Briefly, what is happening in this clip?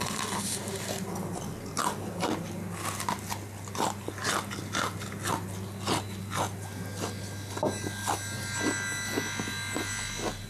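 Crunchy frozen food being bitten and chewed close to the microphone.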